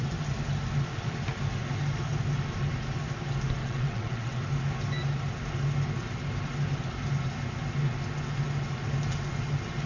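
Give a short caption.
Steady hum of a kitchen appliance's motor running, unchanging throughout.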